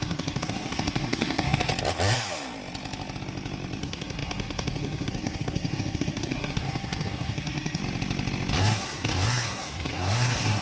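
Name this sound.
chainsaw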